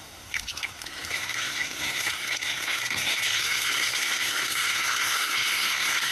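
Small plastic toy water-tanker truck set down on concrete with a few sharp clicks about half a second in, then pushed back and forth by hand, its wheels and mechanism giving a continuous grinding rattle that grows steadily louder.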